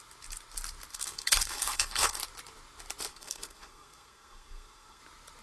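Foil trading-card pack wrapper being torn open and crinkled by hand, a run of crackling that is loudest about one to two seconds in and then dies away to a few faint ticks.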